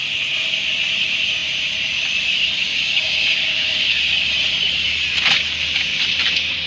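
Steady high-pitched outdoor drone over a low rumble, with a few sharp knocks and clicks near the end as the net and catch are handled in a small boat.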